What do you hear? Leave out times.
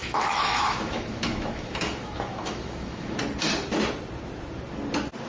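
Canon Pixma iX6820 inkjet printer's mechanism clicking and knocking at irregular intervals during its first power-on setup after the ink cartridges were installed.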